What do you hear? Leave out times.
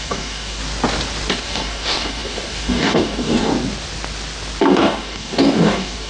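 Objects handled and set down on a laboratory bench: a series of short, irregular knocks and clatters.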